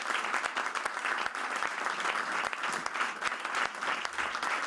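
Audience of a few dozen people applauding steadily.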